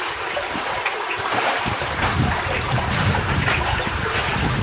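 Shallow creek water babbling and trickling over rocks, a steady splashing hiss.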